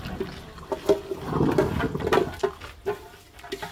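Rinsed shredded potatoes and their water poured from a bowl into a plastic colander in a stainless steel sink: water splashing and draining through the colander, with a few light knocks as the bowl is shaken out over it.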